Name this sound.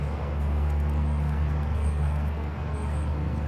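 vehicle engine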